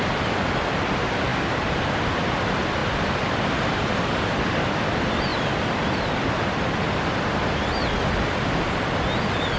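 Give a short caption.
Steady noise of surf and wind at the estuary mouth.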